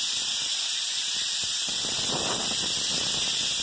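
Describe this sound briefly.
Binks 7E2 texture spray gun hissing steadily as compressed air atomizes drywall mud, spraying orange peel texture onto drywall.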